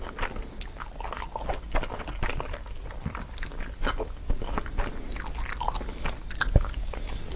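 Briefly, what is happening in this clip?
Close-miked chewing and mouth sounds of someone eating Chapagetti black-bean noodles.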